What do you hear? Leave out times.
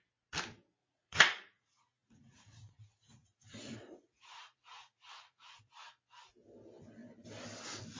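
Plastic gaming headset handled with cotton-gloved hands: a series of sharp plastic clicks, several of them loud, as the headband and ear cups are worked.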